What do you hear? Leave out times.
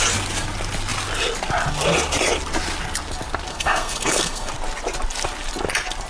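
Close-miked wet eating sounds: a soft stuffed sausage squished in a gloved hand and bitten, with short moist smacks and slurps at intervals, over a steady low hum.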